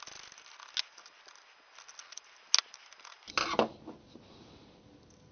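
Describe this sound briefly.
Screwdriver backing self-tapping screws out of the plastic housing of a Makita DTM52 multitool: a run of small irregular clicks and scrapes.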